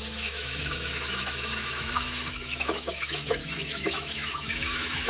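Tap water running in a steady stream onto raw rice in a rice cooker's inner pot, rinsing the grains. From about halfway there are scattered splashes and drips as the pot fills. The flow cuts off just before the end.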